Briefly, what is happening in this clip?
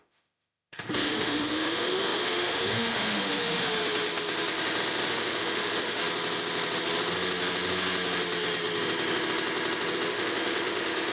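1974 Yamaha DT360A's single-cylinder two-stroke engine being kick-started: two short kicks.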